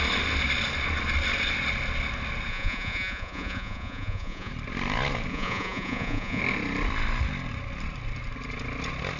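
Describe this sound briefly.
Pit bike's small single-cylinder engine running under way, its level rising and falling with the throttle, with a steady low rumble of wind on the microphone.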